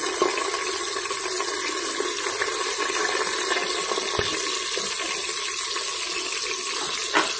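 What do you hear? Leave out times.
Sliced onions sizzling steadily in hot oil in an aluminium pressure cooker, with a few light knocks.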